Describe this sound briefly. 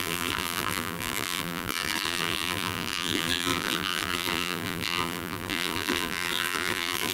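Small cardboard valve box being handled and opened.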